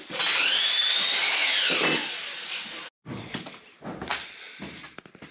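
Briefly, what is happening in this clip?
Finish-carpentry work noise.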